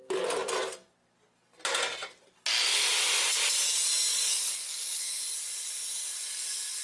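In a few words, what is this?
angle grinder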